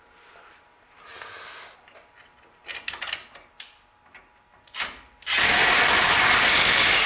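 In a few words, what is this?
power drill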